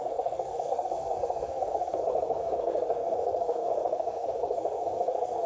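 Radio-controlled dump truck's electric drive motor and gearbox whirring steadily as the truck drives through grass, getting a little louder about two seconds in.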